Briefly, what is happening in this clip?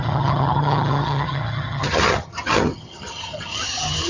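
Loud four-cylinder engine of a B18-swapped Honda Civic running hard at steady revs. After an abrupt cut, tires squeal and hiss as the car slides.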